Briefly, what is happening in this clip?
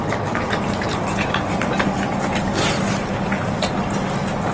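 Welsh corgis licking watermelon remains off plates: scattered wet smacks and sharp little clicks over a steady low hum.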